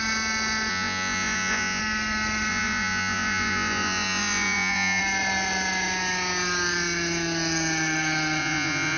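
Thunder Tiger Raptor 50 V2 nitro RC helicopter's glow engine and rotors running with a high whine. The pitch sinks slowly over the middle seconds, then falls away sharply near the end as the engine stops and the rotors spin down.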